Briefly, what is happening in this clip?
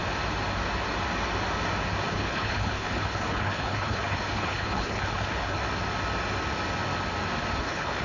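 Hot air rework station blowing steadily at a board-mounted power IC to reflow or remove it.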